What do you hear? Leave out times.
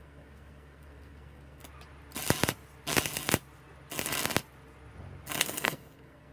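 Stick (arc) welding on scrap iron in short strikes.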